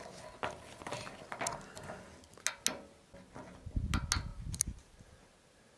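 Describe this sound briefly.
Handling noise as a Dobsonian telescope with a camera on it is pushed around by hand: scattered light clicks and knocks.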